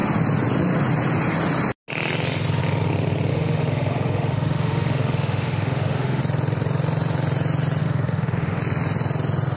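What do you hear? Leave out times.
Steady road-traffic and vehicle engine noise from moving trucks and other vehicles.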